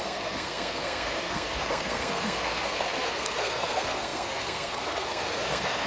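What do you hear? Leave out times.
Shallow stream running fast over rocks, a steady rush of splashing water.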